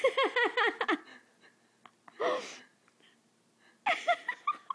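A person laughing hard in two fits of quick 'ha-ha-ha' pulses, with a wheezing gasp for breath between them.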